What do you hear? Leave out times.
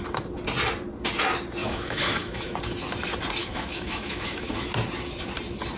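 Hands handling the plastic keyboard assembly and its clear backing sheet inside a Lenovo ThinkPad X240: faint scattered clicks, scratches and rubbing of plastic.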